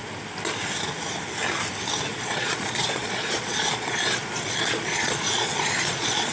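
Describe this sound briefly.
Sugar syrup boiling to a froth in a metal kadhai, bubbling steadily while a metal spatula stirs and scrapes the pan.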